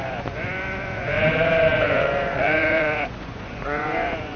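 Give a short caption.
Penned lambs bleating faintly.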